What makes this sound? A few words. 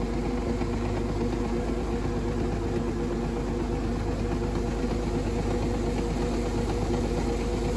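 motor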